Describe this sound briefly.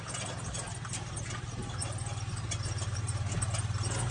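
Side-by-side utility vehicle's engine running as it drives over a grass pasture. The engine note grows gradually.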